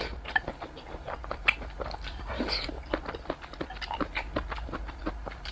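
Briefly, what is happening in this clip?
Close-miked chewing and biting of braised pork belly and rice, a run of irregular wet smacks and clicks, with chopsticks knocking against the rice bowl, over a steady low hum.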